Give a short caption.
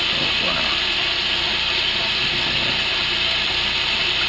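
Kitchen faucet running steadily into a stainless steel sink.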